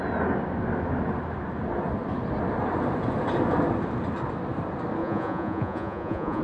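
Steady outdoor city background noise: a constant low rumble and hiss of the kind distant traffic makes, with no clear single event.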